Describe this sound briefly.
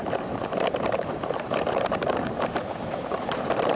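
Wind rushing over the microphone of a bicycle-mounted action camera while cycling at about 20–24 km/h: a steady rushing noise that dips and swells, with a few faint clicks and rattles.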